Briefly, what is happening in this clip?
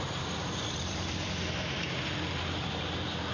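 Steady highway traffic noise.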